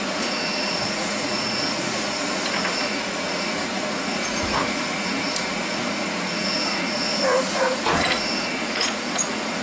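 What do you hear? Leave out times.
A steady rushing hiss with faint whining tones, like a shop fan or machine running, with a few sharp metallic clicks and taps from parts being handled inside an open GM 14-bolt rear differential.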